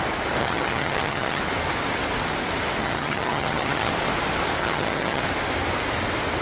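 Steady rain falling in an even hiss, heard from inside a tent.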